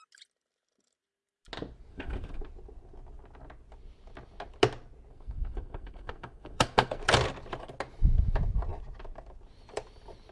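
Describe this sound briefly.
Hands and a screwdriver working inside the opened plastic-and-metal case of an all-in-one computer: irregular clicks, taps and a few dull thumps as parts are unscrewed, handled and lifted.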